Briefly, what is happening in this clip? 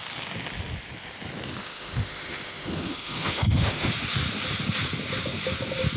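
Mixed vegetables frying in olive oil in a frying pan, a steady sizzle.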